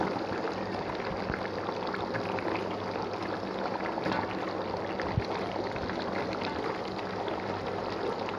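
Tomato-onion sambar gravy simmering in a pan, a steady bubbling hiss, with a few light knocks as eggplant slices and potato cubes are dropped in; one sharper knock about five seconds in.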